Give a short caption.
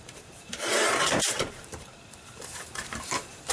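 A sliding paper trimmer's blade drawn along its rail, cutting through an acetate panel taped to card.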